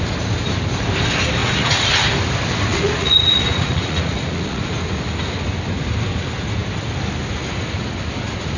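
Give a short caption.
Freight cars (covered hoppers, tank cars and boxcars) rolling past, a steady rumble of steel wheels on rail.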